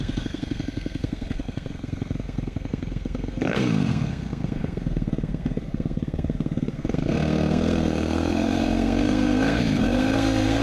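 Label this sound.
dirt bike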